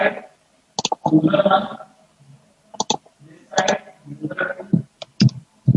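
Irregular computer mouse clicks, single and in quick pairs, the sharpest about four and a half seconds in, with softer muffled noise between them.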